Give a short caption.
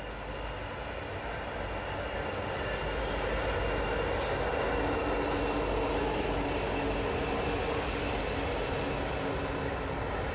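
Norfolk Southern diesel locomotives hauling an empty coal train, approaching with a rumble that grows steadily louder.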